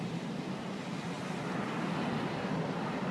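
Wind blowing steadily across a phone's microphone, a continuous rushing noise.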